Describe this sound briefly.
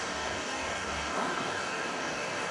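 Steady machine noise from a molybdenum-wire EDM cutting machine running.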